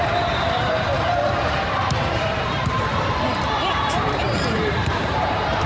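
Basketball bouncing on the court, a few separate sharp bounces, over a steady murmur of many voices echoing in a large hall.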